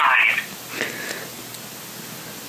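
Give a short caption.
Voicemail playback over a phone's speakerphone.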